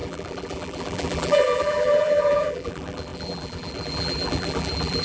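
A two-tone vehicle horn sounds for about a second, then the auto-rickshaw's engine is started and keeps running with a low rumble that grows louder.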